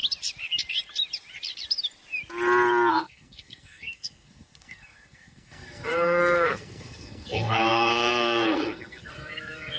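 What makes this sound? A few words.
cattle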